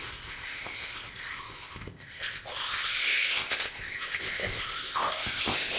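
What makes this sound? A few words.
RC truck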